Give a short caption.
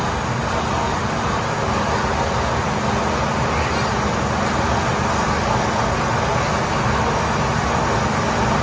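Inside an MTR M-Train (Metro-Cammell electric multiple unit) running through a tunnel: steady rumble of wheels and running gear on the rails.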